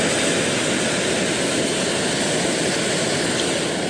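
Hot air balloon's propane burner firing in one loud, steady blast of about four seconds that starts and cuts off abruptly.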